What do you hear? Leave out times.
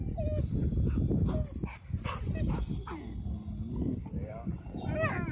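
Dogs barking and yipping over and over in short, pitched calls.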